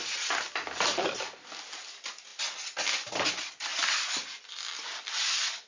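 A white foam packaging insert rubbing and scraping as it is handled and pulled from a box: a run of irregular scrapes and rustles.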